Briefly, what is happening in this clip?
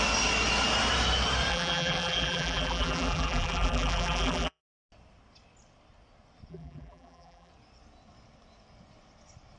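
Articulated city bus pulling away and passing close by.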